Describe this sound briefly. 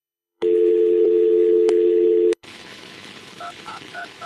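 A telephone line.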